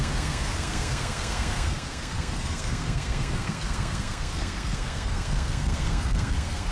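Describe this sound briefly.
Steady heavy rain with low rolling thunder.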